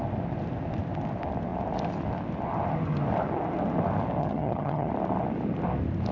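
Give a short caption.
A car's engine hum and road noise as it drives slowly along a snow-packed road.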